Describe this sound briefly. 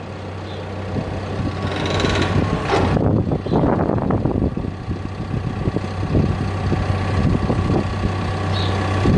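Caterpillar D5K crawler dozer's diesel engine running while the blade is raised, lowered and angled on its hydraulics. The engine note swells and eases under the hydraulic load, with scattered knocks and clunks. This is the blade being cycled to work the hydraulic fluid through the system during start-up.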